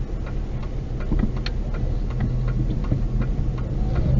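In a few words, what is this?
turn signal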